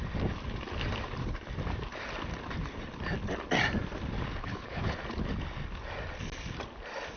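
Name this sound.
wind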